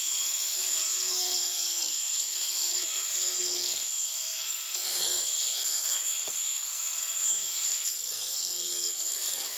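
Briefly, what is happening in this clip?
Cordless angle grinder with a diamond blade running with a steady high whine while it grinds along the edge of a cement siding board, rounding the corner over.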